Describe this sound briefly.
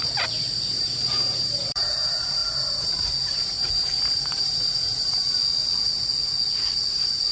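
Insects droning in one steady high note without a break, with a few short chirps and calls over it.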